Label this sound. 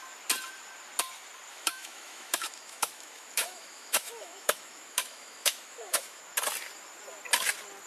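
chopping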